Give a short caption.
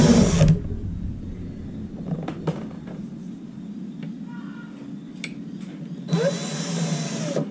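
Cordless drill turning a VEVOR hand wire-stripping machine.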